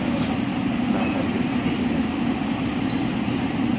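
A steady low hum runs evenly throughout, with no distinct sounds standing out above it.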